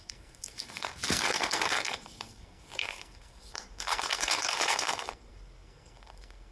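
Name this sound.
candy wrapper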